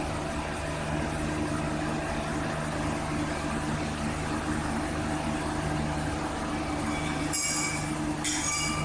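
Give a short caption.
A steady machine-like hum with several held tones runs through, like a fan or other electrical machine.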